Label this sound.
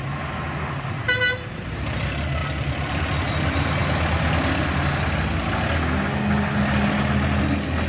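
truck engine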